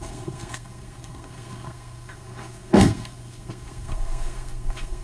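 Cardboard hobby boxes being handled on a table: a single sharp thump a little past halfway, then a light rustling and shuffling of the boxes being shifted, over a faint steady hum.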